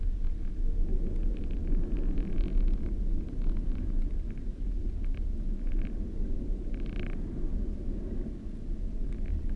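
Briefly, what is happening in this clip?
Steady low underwater rumble of water moving in the shallows, heard muffled through a GoPro's waterproof housing on a sandy seabed. Scattered faint clicks run through it.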